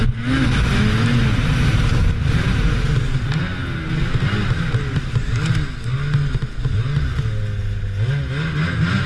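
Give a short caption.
Lynx Rave RE 850 E-TEC snowmobile's two-stroke twin engine revving up and down under throttle while being ridden, over a steady hiss.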